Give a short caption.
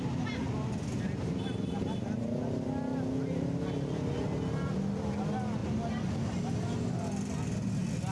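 Steady, loud traffic noise from motorcycles and other vehicles passing on a busy highway, with the voices of a crowd of people talking over it.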